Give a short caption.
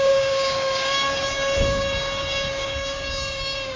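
Whine of a FunJet RC model jet's electric motor and propeller.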